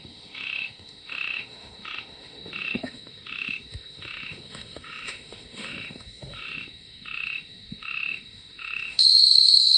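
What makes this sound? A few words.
frog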